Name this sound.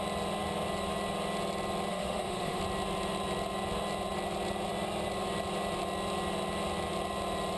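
drone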